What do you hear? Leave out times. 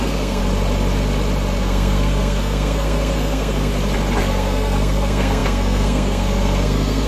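JCB backhoe loader's diesel engine running steadily while the backhoe arm breaks down a mud-brick wall.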